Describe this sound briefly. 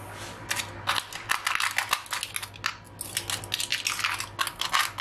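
Knife cutting through the crisp skin of an oven-grilled chicken thigh: a rapid, irregular run of sharp crunches.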